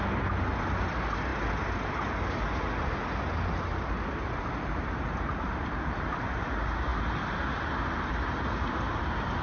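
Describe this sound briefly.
Busy city street ambience: a steady wash of traffic noise with a low rumble underneath.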